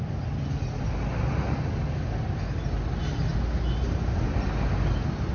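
Coach bus's diesel engine running with a steady low rumble as the bus moves slowly past at close range.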